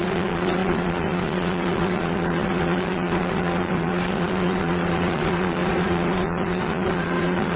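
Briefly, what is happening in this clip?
Large circular head saw and sawmill machinery running steadily without cutting: a constant hum over an even mechanical noise.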